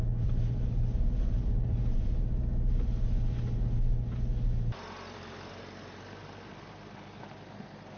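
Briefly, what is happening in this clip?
Mercedes-Benz GLB 200 d's four-cylinder diesel engine pulling the car up a gravel track, heard close as a loud, steady low drone.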